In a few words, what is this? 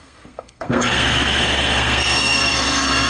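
table saw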